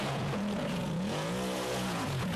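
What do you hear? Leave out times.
Off-road buggy engine revving hard, its pitch swinging up and down.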